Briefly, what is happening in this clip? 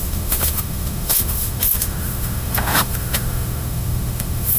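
Trading cards handled and set down on a table: scattered light clicks and taps over a faint steady low hum.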